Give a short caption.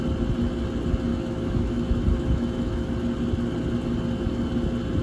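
2001 York 2-ton air conditioner running steadily: a continuous hum with several held tones over a low rumble, unchanging throughout.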